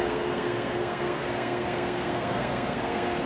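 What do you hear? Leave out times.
2010 Star SR-32J Swiss-type CNC lathe running a machining cycle with coolant spraying: a steady machine hiss under a constant hum.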